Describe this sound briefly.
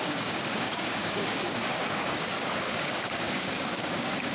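Shallow creek rapids running over rocks: a steady rush of flowing water.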